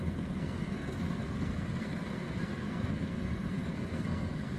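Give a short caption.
Kubota DC105X rice combine harvester running steadily while cutting and threshing rice, its diesel engine and machinery making a continuous drone.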